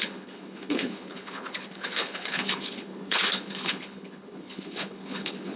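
Scattered rustling of paper and small handling noises, several short rustles and clicks with the loudest about three and a half seconds in, over a steady low hum.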